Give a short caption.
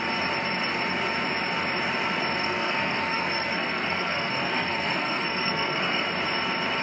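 Amtrak EMD F59PHI diesel locomotive running while standing, a steady loud engine drone with several steady high whining tones over it.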